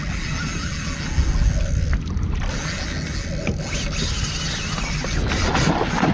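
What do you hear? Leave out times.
Water slapping and splashing against the hull of a fishing kayak, with wind buffeting the microphone as a low rumble.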